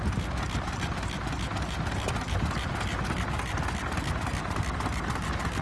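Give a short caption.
Several vintage flywheel stationary engines running together, a steady, rhythmic mechanical beat with occasional small clicks.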